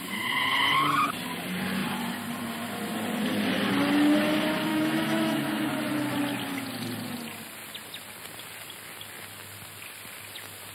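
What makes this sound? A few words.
car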